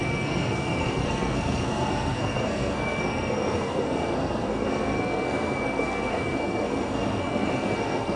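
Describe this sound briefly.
Eurocopter EC135 rescue helicopter's turbine engines and rotor running loudly and steadily.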